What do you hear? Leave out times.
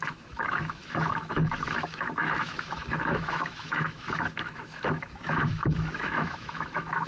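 Choppy water splashing and slapping against a kayak's hull, a continuous irregular patter of small sharp splashes.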